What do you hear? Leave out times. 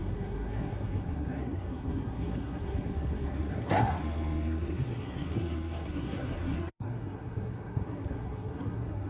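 City street ambience.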